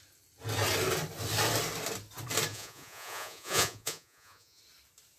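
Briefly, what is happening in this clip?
Scraping and rubbing of the cut-open steel exhaust muffler shell being handled and shifted on a wooden workbench.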